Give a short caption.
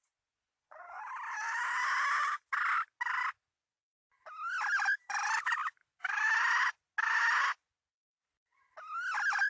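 Junglefowl hen giving its cackling mating-solicitation call (ngekek), the call used to lure wild junglefowl.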